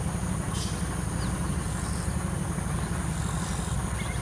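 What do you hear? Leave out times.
Countryside ambience: birds chirping with short, high calls scattered throughout, over a steady high insect drone and a steady low rumble.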